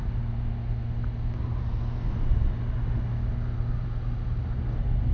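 Kawasaki Ninja 1000SX's inline-four engine running steadily at a constant, moderate cruising speed, with steady road noise.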